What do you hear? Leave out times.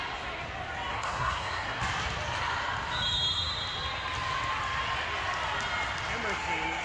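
Volleyballs bouncing and being hit in a busy gym hall, over many players and spectators chattering and calling out.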